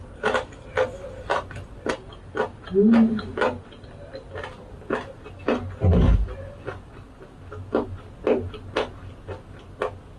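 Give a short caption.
Chopsticks and a spoon clicking and scraping against a ceramic plate while gathering the last of the fried rice, with crunchy chewing of pork cartilage.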